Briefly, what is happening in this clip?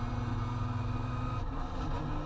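Triumph TR4 race car's four-cylinder engine heard from inside the cabin, running hard under racing load: its pitch climbs steadily and drops back sharply at each of several upshifts.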